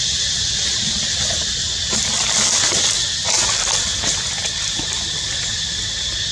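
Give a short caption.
A steady, high-pitched insect chorus.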